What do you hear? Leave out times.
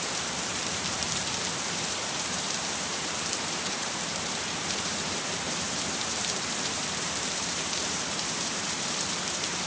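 Gentle rain falling steadily: an even hiss with scattered sharper ticks of single drops.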